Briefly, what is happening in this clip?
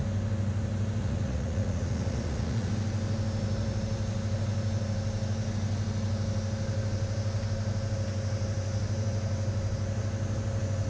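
A Diamond DA40 NG's turbo-diesel engine and propeller drone steadily in the cockpit on final approach.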